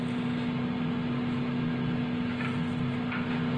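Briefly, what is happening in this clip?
A steady electrical hum runs throughout, like a kitchen appliance running.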